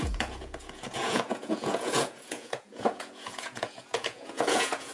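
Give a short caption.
A cardboard package being pried and torn open by hand: continuous rustling, scraping and tearing, broken by many sharp clicks and taps.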